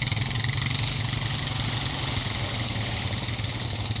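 ATV engine idling steadily up close, an even low hum with no change in revs.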